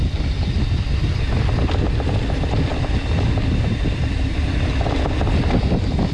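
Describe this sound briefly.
Steady wind rush on the camera microphone with the rumble of mountain-bike tyres rolling fast over a dirt trail.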